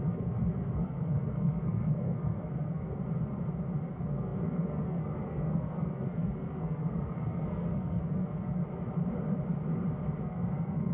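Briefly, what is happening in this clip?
Scania truck's engine and road noise picked up inside the cab by the dashcam.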